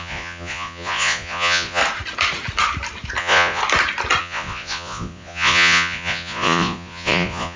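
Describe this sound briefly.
A Doberman chewing a whole raw tilapia, with wet smacking and the crunch of fish flesh and bone in irregular clicks.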